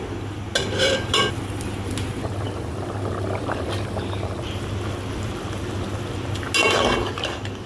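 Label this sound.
stirring spoon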